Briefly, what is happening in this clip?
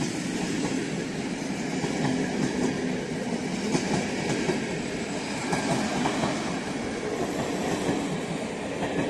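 Passenger coaches rolling past at speed, their wheels clattering over the rail joints with a steady rush of wheel and track noise.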